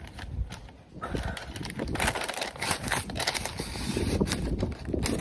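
Tissue paper rustling and crinkling as a cardboard shoebox is opened and the wrapping around a pair of sneakers is pulled back, with quick crackles throughout.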